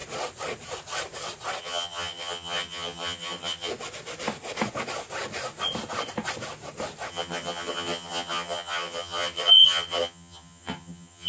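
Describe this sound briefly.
Paintbrush scrubbing acrylic paint onto canvas in quick back-and-forth strokes, a dry scratchy rubbing.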